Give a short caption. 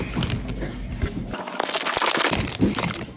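Glossy chrome trading cards handled and flipped through by hand: scattered light clicks and slides of card on card.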